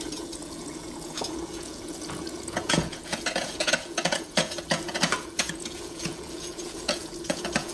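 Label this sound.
kitchen faucet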